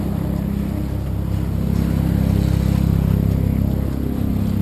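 Low engine drone of a passing motorboat, swelling to its loudest about halfway through and easing off near the end.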